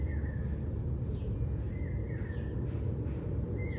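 A bird chirping repeatedly, short calls in pairs about every two seconds, over a steady low background rumble.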